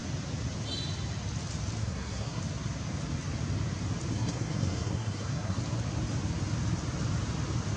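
Steady low rumbling background noise, with a brief high chirp about half a second in.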